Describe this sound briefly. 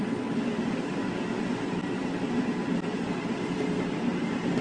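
Nankai electric commuter train running at about 75–80 km/h, heard from inside the driver's cab. There is a steady rumble of wheels on the track, with a faint high steady whine.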